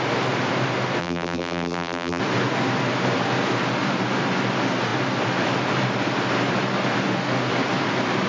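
R142-series New York subway train standing at the platform with its doors open, its onboard equipment running with a steady loud hum and rushing noise.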